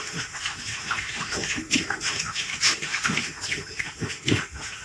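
Piglets eating from a feed trough, with a busy, uneven run of quick chewing and smacking sounds and a few short grunts.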